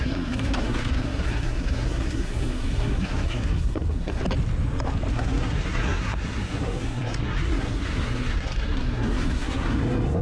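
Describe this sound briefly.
Wind rushing over the microphone and mountain-bike tyres rolling on a dirt trail during a fast descent, with scattered knocks and rattles from bumps.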